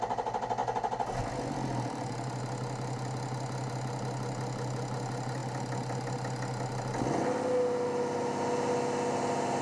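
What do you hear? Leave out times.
BMW N57D30 3.0-litre inline-six diesel running on six freshly fitted injectors, with the tester's fuel-system bleed routine raising the engine speed by itself.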